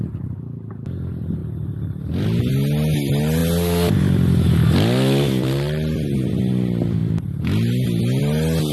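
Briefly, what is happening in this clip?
Kayo TT140 pit bike's small single-cylinder four-stroke engine revving up and dropping back again and again.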